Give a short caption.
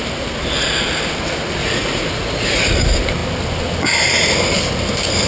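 Hands and shoes scraping and scuffing on rough rock during a climb.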